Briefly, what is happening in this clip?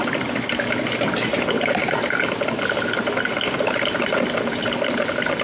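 Mr. Coffee 12-cup drip coffee maker brewing: hot water sputters and trickles from the spray head onto the grounds in the filter basket, a steady crackly patter.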